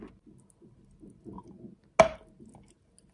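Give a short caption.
A person biting and chewing a piece of chalk, with irregular crunches.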